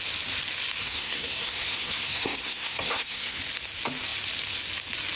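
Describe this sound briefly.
Chopped cabbage, carrots and capsicum sizzling steadily in hot oil in a pan while being stir-fried with a wooden spatula. The spatula knocks and scrapes against the pan a few times.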